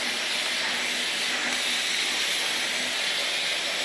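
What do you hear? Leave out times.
Samsung SC18M21A0S canister vacuum cleaner running steadily with its nozzle on a rug, a loud even suction hiss.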